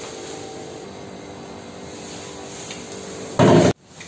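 Low steady room hum. Near the end comes a short, loud burst of noise that is cut off abruptly at an edit.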